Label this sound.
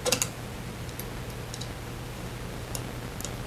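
screwdriver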